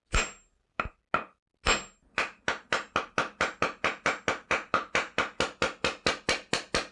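Sharp wooden knocks of a hammer tapping the wooden handle off a yanagiba's tang. A few scattered taps, then a steady run of about three to four a second until the handle comes free near the end.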